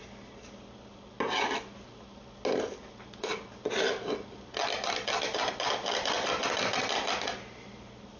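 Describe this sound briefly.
Chef's knife on a bamboo cutting board: the flat of the blade pressing and scraping garlic and kosher salt into a paste, with irregular knocks and scrapes.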